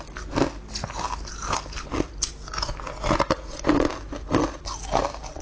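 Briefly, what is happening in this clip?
Close-miked biting and crunching of frozen green-topped ice cubes, many crisp crunches in quick succession as the ice is chewed.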